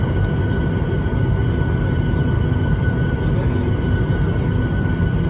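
Airliner jet engine running, heard from inside the cabin: a steady low rumble with a steady high whine over it.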